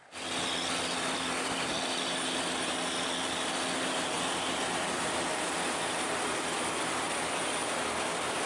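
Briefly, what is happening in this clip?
Vehicles driving fast on a highway: a steady engine drone mixed with tyre and wind noise, heard from a moving vehicle close behind buses.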